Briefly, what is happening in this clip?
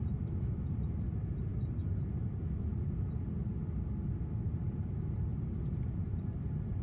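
Steady low rumble of a Boeing 787-9 airliner heard from inside the cabin: engine and airflow noise with no distinct events.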